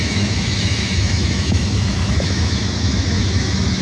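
Coal train's freight cars rolling past: a steady rumble and rail hiss, with two sharp clicks a little before the middle.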